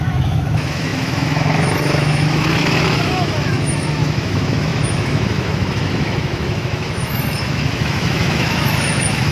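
Road traffic of many motorbikes and a vehicle or two running and passing at close range, a steady mixed engine noise with people's voices among it.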